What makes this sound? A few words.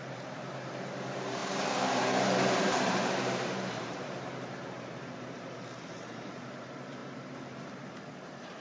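tractor engine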